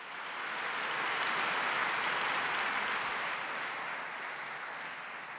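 Large audience applauding, swelling over the first two seconds and then slowly dying away.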